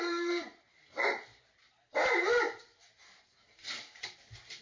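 Husky-type dogs giving a string of pitched howl-barks: a loud call that falls in pitch, a short one, a longer wavering one, then fainter short calls near the end. It is the sad howling of dogs missing an absent member of their pack.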